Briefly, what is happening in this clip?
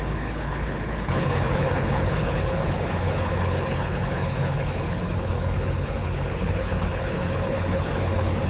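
A vehicle's engine running steadily under dense travel noise.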